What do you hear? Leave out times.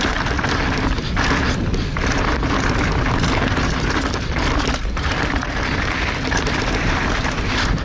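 Wind buffeting a helmet-mounted action camera's microphone as a mountain bike rides a dirt trail. Frequent short knocks and rattles come from the bike going over rough ground.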